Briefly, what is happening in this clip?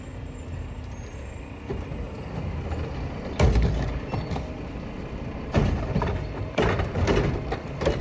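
Mack LR garbage truck pulling up to a curbside cart: engine running, with several clanks and bangs.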